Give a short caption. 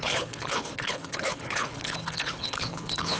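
A pig crunching and chewing hard, dry rusk (Zwieback): a dense, irregular run of sharp crunches that goes on throughout.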